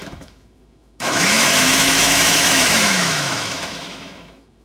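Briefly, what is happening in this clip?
Ninja countertop blender running its preset smoothie program on a jar of frozen fruit, spinach and water.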